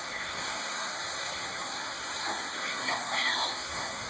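Steady rush of water sheeting down a sloped spillway into a river pool. About three seconds in, a high-pitched cry rises and falls in pitch over it.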